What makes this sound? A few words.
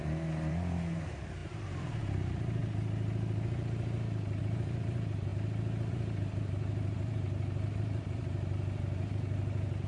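motorcycle engine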